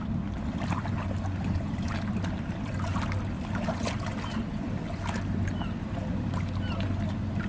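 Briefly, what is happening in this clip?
Gentle river water lapping at a rocky bank, with soft irregular small splashes, over a steady low hum.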